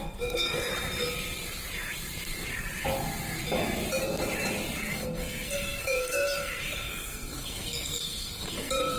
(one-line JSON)
{"date": "2010-07-02 09:12:00", "description": "Les vaches du Mont Bochor / Cows at the Mont Bochor. Binaural recording.", "latitude": "45.39", "longitude": "6.74", "altitude": "2066", "timezone": "Europe/Paris"}